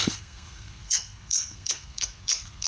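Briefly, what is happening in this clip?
A short breathy hiss.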